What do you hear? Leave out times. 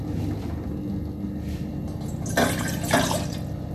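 Water poured from a glass cup into a steel saucepan in a few short splashes, over a steady low hum.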